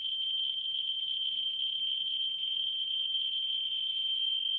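Ludlum Model 3 survey meter's audio speaker giving a steady, high-pitched whine from a Model 44-9 Geiger-Müller probe held close to radioactive torbernite/kasolite uranium ore. The clicks come so fast, about 220,000 counts per minute, that they run together into one continuous tone.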